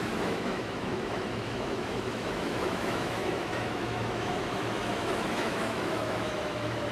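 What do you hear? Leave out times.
R143 subway train running, a steady loud rush and rumble of wheels on rail.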